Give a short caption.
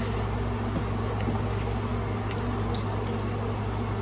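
Soft chewing and small mouth clicks of someone eating, over a steady low hum.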